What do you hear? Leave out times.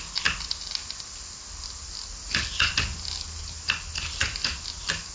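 Small Hog Motor Stirling engine running.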